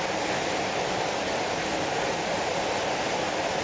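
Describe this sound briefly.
Steady rushing air noise in a paint spray booth while a compressed-air spray gun sprays chrome coating, with a faint steady hum running under the hiss.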